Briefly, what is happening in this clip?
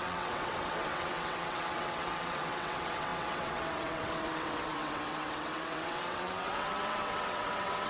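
Electric motor and propeller of a 1.5 m Eagle Wing RC plane in flight, a continuous whine whose pitch wavers, steadies.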